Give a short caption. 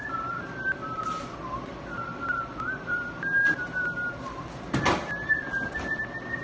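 A man whistling a tune: one clear whistled line stepping from note to note, with short pauses between phrases.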